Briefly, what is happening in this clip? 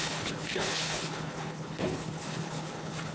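Hands handling a thin sheet of rolled-out egg dough on a wooden board.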